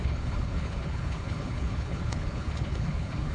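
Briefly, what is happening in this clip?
Cabin noise of a Boeing 777-200ER taxiing: a steady low rumble from the jet engines at taxi power and the airframe rolling on the taxiway, with a few faint clicks.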